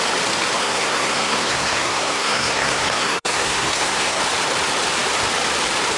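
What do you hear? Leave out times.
Small waterfall splashing steadily into a fish pond, a constant hiss of falling water.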